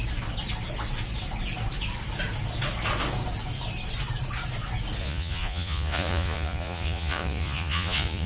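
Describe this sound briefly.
A colony of white-rumped shamas chirping constantly, many short high calls overlapping without a break, with occasional brief wing flutters.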